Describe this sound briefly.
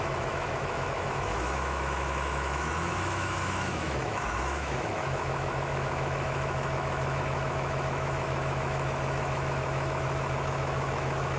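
Cummins 5.9 diesel engine of a Case 621 wheel loader running on a newly fitted fuel injection pump.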